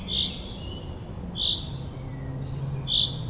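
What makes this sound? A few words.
bird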